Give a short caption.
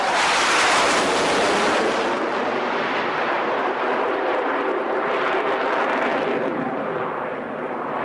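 Swing-wing twin-engine jet fighter making a display pass in afterburner.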